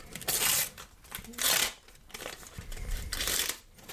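A Panini sticker packet being torn open and its stickers handled: three short rustling, tearing bursts, about half a second in, near the middle and shortly before the end.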